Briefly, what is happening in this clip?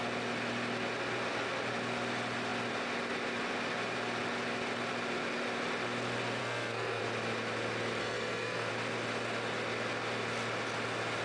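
Single-engine Cessna floatplane's piston engine and propeller droning steadily as it climbs after takeoff, heard from inside the cabin.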